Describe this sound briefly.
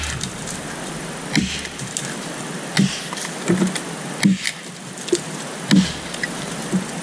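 A restored vintage Evansville axe chopping into a felled log.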